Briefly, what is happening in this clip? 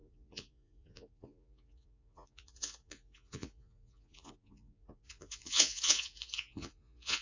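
Scattered small plastic clicks and taps of a pry tool and fingers against a smartphone's frame.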